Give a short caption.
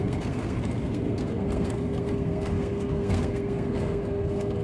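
Cabin noise of an Airbus A320 landing, heard from a window seat over the wing: a steady engine hum with a constant tone.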